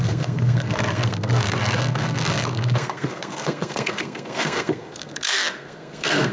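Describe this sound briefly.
Food and utensil handling in a kitchen.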